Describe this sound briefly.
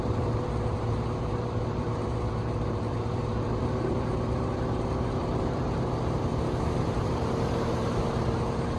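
Speedboat engine running steadily at cruising speed over a constant rush of noise from the moving boat.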